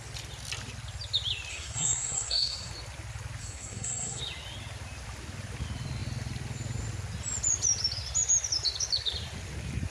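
Steady low rush of a fast-flowing river, with small birds chirping over it: a few short calls about one and a half seconds in and a run of falling chirps near the end.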